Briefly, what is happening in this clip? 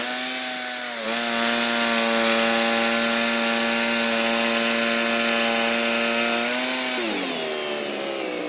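Wood-Mizer LT40 Hydraulic portable band sawmill running: its engine holds a steady high note through each cut.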